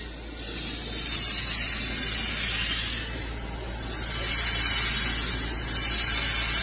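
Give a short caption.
Compressed-air sandblasting of steel pipes: a loud, rough hiss that swells and fades.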